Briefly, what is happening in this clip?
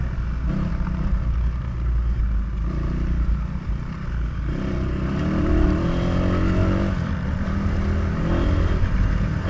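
Dirt bike engine running under way from the rider's own bike, its note rising and falling as the throttle is worked.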